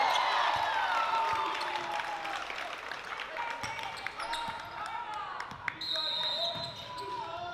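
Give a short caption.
Live basketball game sound in a gym.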